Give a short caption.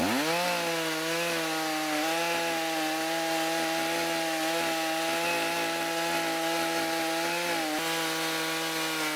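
Stihl chainsaw mounted on a chainsaw mill, ripping through an oak stump and running steadily under load, with brief dips in pitch.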